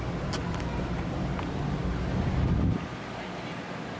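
An engine running steadily with a low hum over outdoor crowd ambience. A louder low rumble swells up toward three seconds in and cuts off abruptly, leaving a quieter background.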